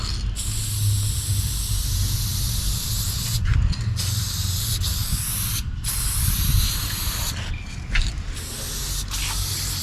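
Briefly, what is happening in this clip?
Aerosol spray paint can hissing as it paints, in long sprays broken by several short pauses where the nozzle is let go.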